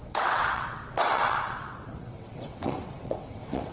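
Two sharp hand claps a little under a second apart, each ringing on in a large hall. Three softer thuds follow in the second half, as of a person kneeling down on a mat.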